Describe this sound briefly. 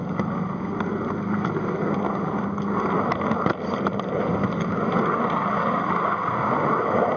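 O gauge model train running along the track, heard from the wagon it propels.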